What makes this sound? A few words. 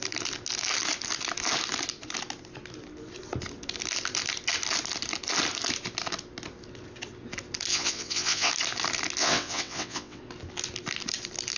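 foil wrapper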